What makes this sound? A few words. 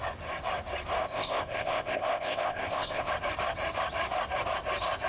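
hand saw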